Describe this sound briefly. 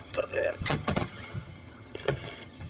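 Steady hum inside a Yak-40 airliner's cabin.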